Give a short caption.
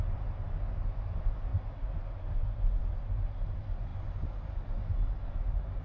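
Steady low rumble of a car on the move: engine and tyre road noise.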